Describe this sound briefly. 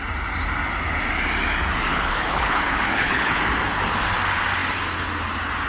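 Road traffic: a vehicle passing on the road alongside.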